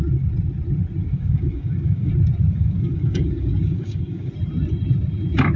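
Steady low rumble inside a vehicle rolling slowly across an airport apron. Near the end a brief, louder higher-pitched sound cuts in.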